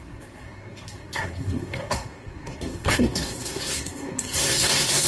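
Kitchen handling sounds: a few separate knocks and clinks, then water starts running from a tap about four seconds in, a steady rushing hiss.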